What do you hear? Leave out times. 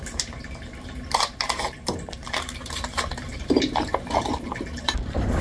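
Pouches of cat food being handled, opened and emptied into a small dish: plastic crinkling with scattered clicks and clinks of the dish.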